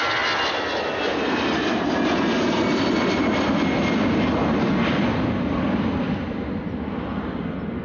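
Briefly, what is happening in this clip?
Airbus A320's twin jet engines at takeoff thrust as the airliner rolls past, lifts off and climbs away. The roar builds.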